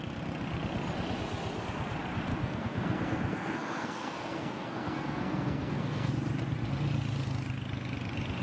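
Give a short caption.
Engines of heavy tank-transporter trucks in a military convoy running on a road.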